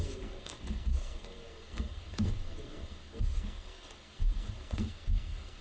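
Yu-Gi-Oh cards being gathered and handled on a tabletop: irregular soft knocks against the table and a few sharp clicks, the loudest about two and a half seconds in.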